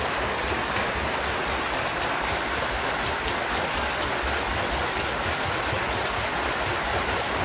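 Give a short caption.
Water of a mill stream rushing and splashing at a wooden waterwheel and its flume.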